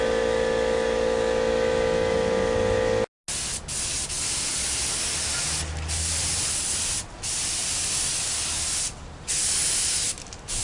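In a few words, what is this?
spray gun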